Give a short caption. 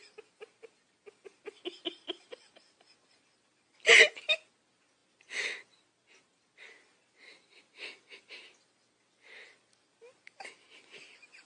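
A person laughing in breathy, wheezing bursts of quick pulses.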